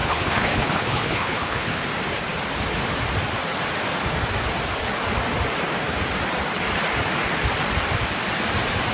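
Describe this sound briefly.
Calm sea washing against a rocky shoreline: a steady wash of small waves with slight swells.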